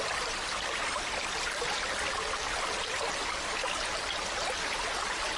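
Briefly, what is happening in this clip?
A stream flowing steadily, a continuous rush of water.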